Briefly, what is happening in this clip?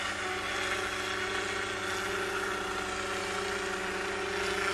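Agricultural spraying drone coming down low on a spraying pass, giving a steady hum of several even tones.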